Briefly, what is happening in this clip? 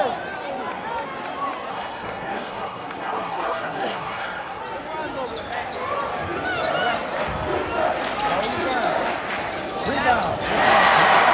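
Crowd noise in a high school gym during a basketball game: many spectators talking and calling out, with a basketball being dribbled on the court.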